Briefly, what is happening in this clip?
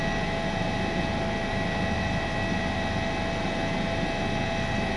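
Airbus H145 twin-turbine helicopter running at flight power, heard from inside the cockpit as it moves slowly just above the ground.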